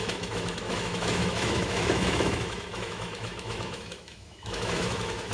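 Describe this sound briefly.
A sewing machine stitches in runs.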